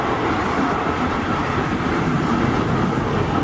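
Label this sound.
freight train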